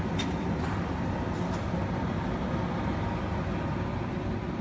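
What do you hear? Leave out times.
Automatic filter-cartridge packing machinery running.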